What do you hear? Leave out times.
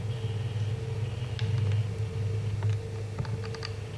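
Steady low electric hum of aquarium equipment, the kind a mains-powered air pump or filter makes, with scattered light clicks and taps.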